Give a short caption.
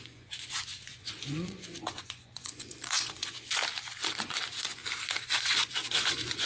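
Brown kraft packing paper being crinkled and torn open by hand.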